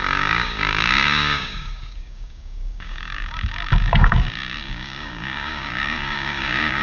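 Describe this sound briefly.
Dirt bike engine heard from the rider's helmet camera on an off-road trail.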